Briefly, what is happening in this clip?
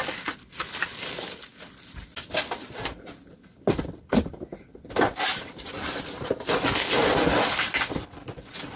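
Plastic wrap and packaging rustling and crinkling as a mini electric grill is unwrapped.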